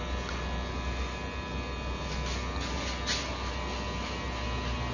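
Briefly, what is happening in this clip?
Electric hair clippers buzzing steadily as they cut hair, with a few brief clicks along the way.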